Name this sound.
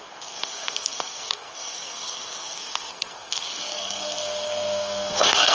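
handling noise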